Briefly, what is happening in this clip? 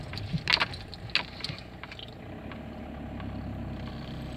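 Car driving slowly, heard from inside the cabin: a steady low engine and road rumble.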